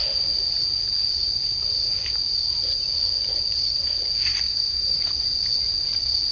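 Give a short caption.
Steady, shrill chorus of insects such as crickets or cicadas, one unbroken high tone, over a low outdoor rumble, with a few faint rustles now and then.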